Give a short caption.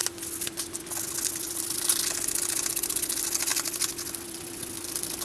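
Steel knife blade being sanded by hand with a sheet of sandpaper: quick back-and-forth rasping strokes, with a faint steady hum underneath.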